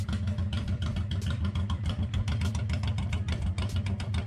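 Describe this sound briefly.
1997 Honda VT1100 Shadow's V-twin engine idling steadily, a fast even pulse of exhaust beats through its chrome pipes.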